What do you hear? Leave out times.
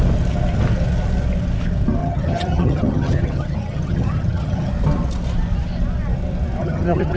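An engine running steadily with a low, even hum, with men's voices talking over it now and then.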